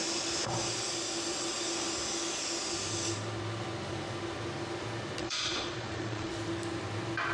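Lift-TIG welding arc from a Daesung MIG-120 SE at 100 amps on 3 mm stainless steel plate: a steady, stable hiss that cuts off about three seconds in as the arc is broken. A low hum follows, with a few sharp knocks of metal, the loudest about halfway through.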